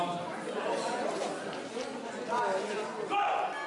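Several people's voices shouting and calling out over one another in a large, echoing hall, with one loud shout about three and a half seconds in.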